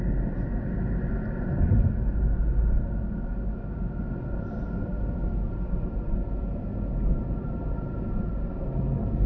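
Car driving along at steady speed, heard from inside the cabin: a continuous low rumble of engine and tyres on the road, with a faint steady whine above it.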